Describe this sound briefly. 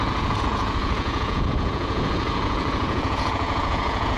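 BMW F650 motorcycle riding with engine, wind and road noise on the rider's camera.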